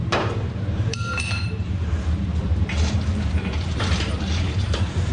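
Metal clinks and rattles as a hydraulic shop crane and its lifting chain are handled: one sharp clink with a short ring about a second in, then several short rattling scrapes, over a steady low hum.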